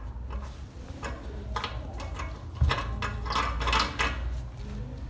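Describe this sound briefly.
Small metallic clicks and scrapes as gloved hands handle the threaded metal fittings of an autoclave's air-release valve.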